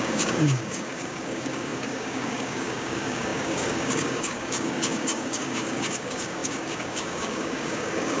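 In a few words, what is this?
spoon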